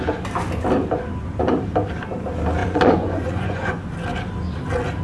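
Silicone spatula scraping and stirring a milk mixture in a steel saucepan: a run of irregular rubbing strokes against the pan, the loudest about three seconds in. The stirring is kept up while the mixture heats so the milk powder and cornflour don't stick to the bottom.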